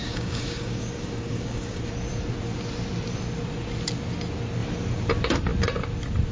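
A few sharp metallic clicks about five seconds in, from a long torque wrench and socket on the front axle nut of a 2000 Mazda Protege as the nut is torqued down. A steady low outdoor rumble runs underneath, with faint high chirps.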